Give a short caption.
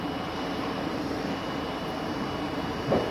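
R32 subway car pulling out of a station and running along the track, heard from inside the front car.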